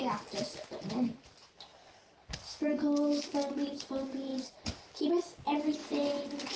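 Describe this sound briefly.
A child's voice.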